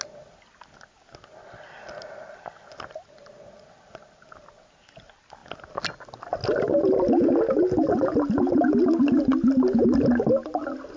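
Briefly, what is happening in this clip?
Water gurgling and bubbling around a camera held underwater.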